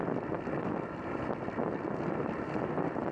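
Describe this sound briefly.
Wind buffeting the microphone of a bicycle-mounted action camera, with road-bike tyre and road noise underneath, as a muffled, uneven rush.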